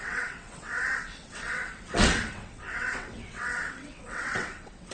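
Crow cawing faintly, a string of about seven short caws in two runs, with a single short knock about two seconds in.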